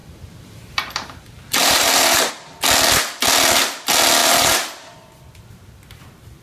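Power impact driver hammering at a bolt in four bursts of about half a second each, after two light clicks about a second in.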